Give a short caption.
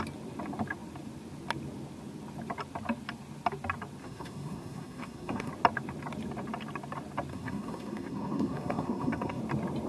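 Rain falling during a thunderstorm, with many irregular drip and patter clicks, over low rumbles of distant thunder that swell and fade several times.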